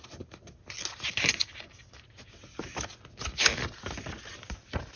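Pages of a paper booklet being handled and turned, giving a few soft paper rustles.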